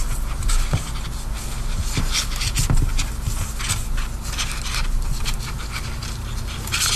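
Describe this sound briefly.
Nylon paracord rubbing and sliding through fingers as a knot is worked tight.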